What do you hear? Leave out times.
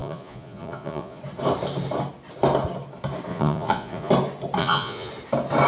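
Screwdriver working screws out of an aluminium heatsink set in a polystyrene foam lid: irregular clicks, scrapes and rubbing as the screws are turned and handled.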